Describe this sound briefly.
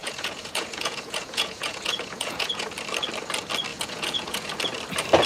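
Rapid, irregular mechanical clicking and rattling.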